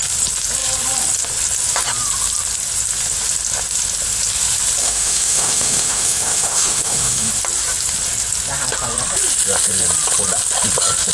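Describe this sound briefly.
Chopped chillies and garlic sizzling in a metal wok, with a metal spoon stirring and scraping and clicking against the pan.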